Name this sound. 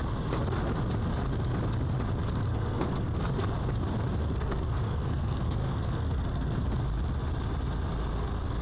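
aircraft engine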